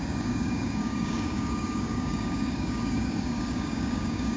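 Bombardier Global Express 6000 business jet taxiing, its Rolls-Royce BR710 turbofans running with a steady high whine over a low rumble.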